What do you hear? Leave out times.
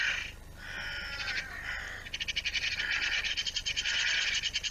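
Hooded crows calling with harsh, repeated caws.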